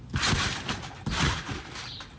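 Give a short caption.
Trampoline bouncing.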